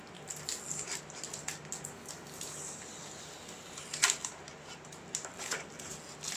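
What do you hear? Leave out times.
Handling noise from a plastic screen-protector tray and a plastic bag of accessories: a few sharp plastic clicks and taps.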